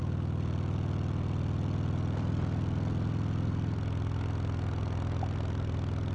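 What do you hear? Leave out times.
Harley-Davidson Sport Glide's V-twin engine running steadily.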